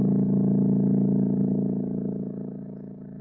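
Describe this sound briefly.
Yamaha NS-SW200 subwoofer playing a 28 Hz test tone, the lowest frequency it is rated to reach, heard as a steady low drone with a stack of overtones.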